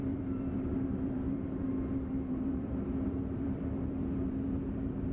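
Ferry's engines running steadily under way: a loud, low drone with a steady hum.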